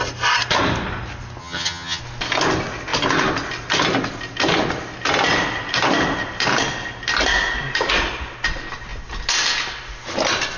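Repeated metal clanks and knocks of suspension parts and bolts being worked into place while the lower strut bolts of a lifted front strut assembly are started.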